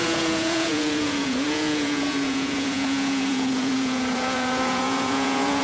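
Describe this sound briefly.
Suzuki GSX-R1000 K5's inline-four engine running hard at high revs, heard on board the superbike at speed. The pitch holds high and climbs slowly, broken by a few short dips and jumps that fit gear changes and throttle lifts, with a steady rush of noise over it.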